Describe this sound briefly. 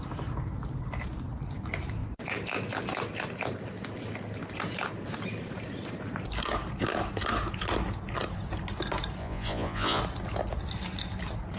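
Whippet eating kibble and dried strips from a bowl: crunching and chewing in irregular runs of short, sharp crunches.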